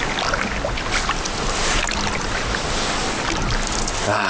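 Wooden canoe paddle stroking through lake water, with water swishing and dripping and small scattered clicks.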